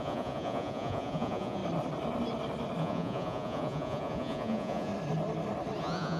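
Steady running noise of a G-scale model geared logging steam locomotive moving slowly along its track, with a whine that rises in pitch about six seconds in.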